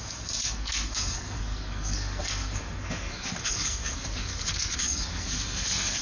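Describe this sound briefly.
Masking tape and its paper being peeled off an outboard motor's painted cowling: short crackles of tape coming unstuck and paper rustling, over a low steady rumble.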